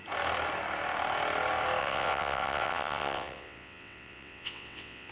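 Laboratory vortex mixer running for about three seconds with a steady whirr, mixing a test tube of dilution, then stopping. Two small glassware clicks follow near the end.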